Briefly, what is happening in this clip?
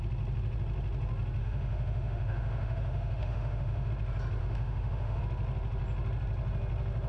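Motorbike engine idling steadily with a low, even throb, with street traffic around it.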